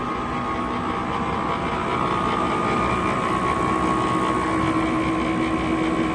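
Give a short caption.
Label slitting and rewinding machine running steadily, its motors and rollers giving a continuous whine with a few held tones as the paper web feeds through.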